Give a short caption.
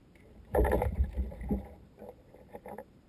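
Knocks, bumps and rustling of gear being handled on a plastic kayak.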